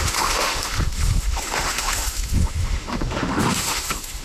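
A small hooked fish splashing and thrashing at the water's surface right beside a plastic kayak, in irregular bursts. Wind rumbles on the microphone underneath.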